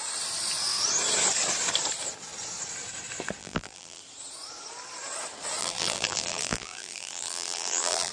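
Brushless-motor RC rock crawler running, its electric motor whine rising and falling several times as the throttle is worked, over tyre noise on wet ground and gravel. Two sharp clicks cut in, about three and a half and six and a half seconds in.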